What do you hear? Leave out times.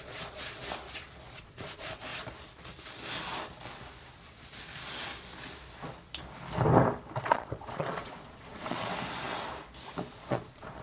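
A foam bath sponge loaded with shaving-cream lather, squeezed and rubbed by hand in a sink of soapy water: wet squishing and crackling foam, with several louder squelches.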